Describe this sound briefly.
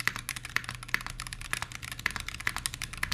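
Continuous fast typing on a TX60 v1 60% mechanical keyboard: lubed Zealios v1 67g tactile switches on a sandwich-mounted brass plate, with GMK keycaps clacking in a dense, unbroken run of keystrokes.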